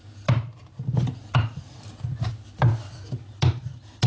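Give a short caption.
Wooden rolling pin rolling dough thin on a wooden board.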